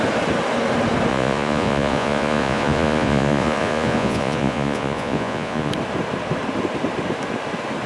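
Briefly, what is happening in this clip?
Koldfront 12,000 BTU through-the-wall air conditioner running, its fan blowing air steadily.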